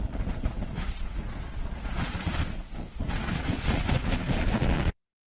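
Garden hose spray nozzle spraying water onto a hot, smouldering pile of biochar, a steady hiss that grows louder over the last couple of seconds, over a low rumble of wind and handling on the microphone. It cuts off suddenly near the end.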